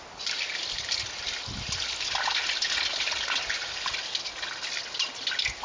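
Liquid bleach poured from a plastic jug into an open metal well casing, trickling and splashing steadily. It starts about half a second in and thins out just before the end.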